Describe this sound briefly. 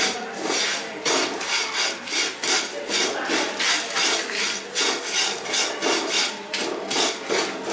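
Spatula stirring curry leaves, dried red chillies and urad dal as they dry-roast in a kadai.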